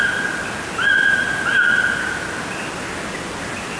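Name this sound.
whistling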